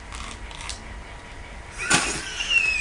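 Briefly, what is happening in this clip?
A man's short 'mmm' while chewing.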